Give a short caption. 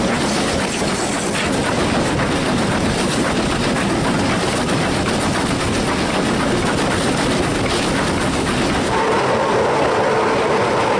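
Steam locomotive S.P.L.CO. #28 running along the line, a steady loud rush of train noise with the clickety-clack of wheels over rail joints.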